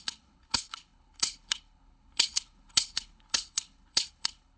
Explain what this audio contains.
Sound effects > Objects / House appliances
MECHClik-Blue Snowball Microphone, CU Cap Gun or Generic Nicholas Judy TDC
Cap gun clicks. Also useful for a generic 'click' sound.
click, foley, Blue-brand, generic, Blue-Snowball, gun, cap